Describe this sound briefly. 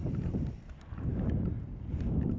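Mountain bike rattling and clattering as it rolls over roots and dirt, with wind buffeting the microphone.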